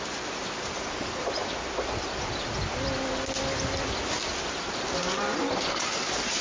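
A flying insect buzzing close by in two short passes, the first about three seconds in and holding a steady pitch, the second a second or so later and rising in pitch. Near the end, leaves and stems rustle as the plants are brushed.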